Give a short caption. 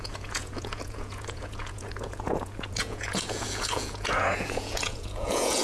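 Close-miked eating of luosifen: wet biting and chewing of soup-soaked toppings.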